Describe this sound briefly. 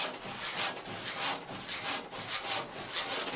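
Disston D-8 eight-point crosscut handsaw cutting through a 4x6 treated pine beam.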